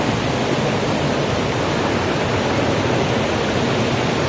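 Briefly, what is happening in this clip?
Steady rush of a small waterfall, an even hiss of falling water that holds at one level throughout.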